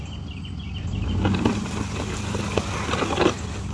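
Small Ford Ranger pickup running low and steady as it drags a chained tree trunk over gravel and dry leaves. A crunching, crackling scrape of wood on ground comes in about a second in.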